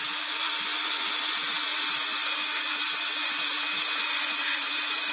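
Dremel rotary tool running steadily at its lowest speed, a high-pitched whine, its bit lightly grinding down raised gasket material on an aluminium chainsaw crankcase mating surface.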